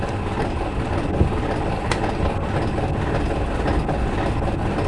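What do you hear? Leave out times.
Steady background rumble with a few faint clicks and taps of plastic as a double light switch and its surface-mount box are handled and fitted over the wires.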